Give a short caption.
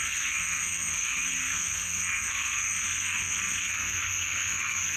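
Dense night chorus of many frogs calling at once: a breeding chorus of overlapping croaks, with a steady high-pitched drone underneath.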